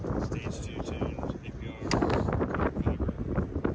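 Wind buffeting the microphone with a low rumble, under background voices; it gets louder about halfway through.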